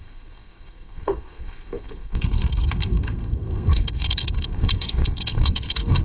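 Adjustable wrench clicking and clinking on the steel nuts of a bolt as a coarse-threaded insert nut is turned into a wooden block, with the block knocking and shifting on the bench. A few light clicks at first, then a busy run of quick metal clicks and knocks from about two seconds in.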